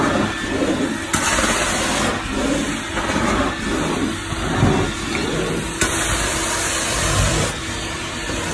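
Hot-water carpet extraction machine running, its vacuum drawing steadily through the floor wand as the wand is stroked back and forth over the carpet, the sound swelling and fading with each stroke. A sharper hiss cuts in twice, about one and a half seconds in and again near six seconds, as the cleaning solution is sprayed through the wand.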